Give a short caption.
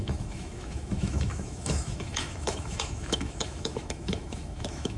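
Seven-week-old boxer puppies scuffling and scrambling on a floor mat as they mouth at a hand.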